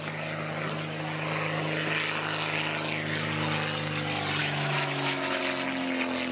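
Zlin Z-142 light aircraft flying overhead, its inverted six-cylinder Walter M337 engine and propeller running steadily; the engine note falls in pitch about four and a half seconds in.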